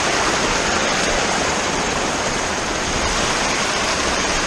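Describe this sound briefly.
Steady rush of a fast-flowing stream running full after heavy overnight rain.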